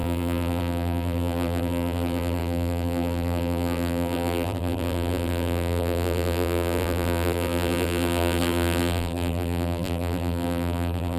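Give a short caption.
Suzuki DR650's single-cylinder four-stroke engine running while the motorcycle is ridden on a dirt trail, the engine note rising and falling as the throttle changes.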